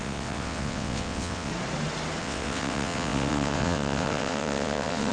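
Lamborghini Urus twin-turbo V8 pulling away at low speed, its note rising about one and a half seconds in and getting louder through the second half, over street traffic noise.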